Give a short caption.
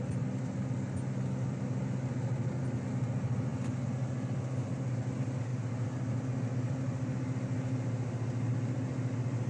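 Single-engine light aircraft's piston engine heard from inside the cabin, running at low power.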